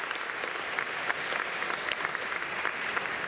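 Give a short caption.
Audience applauding: many hands clapping together at an even level. The applause greets the announcement that a bill has been passed by vote.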